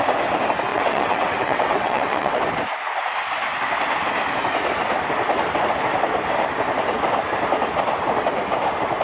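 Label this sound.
train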